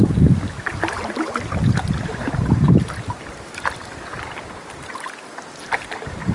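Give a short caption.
Canoe moving on calm water: paddle strokes splashing and dripping in scattered small splashes, under uneven low rumbles of wind on the microphone.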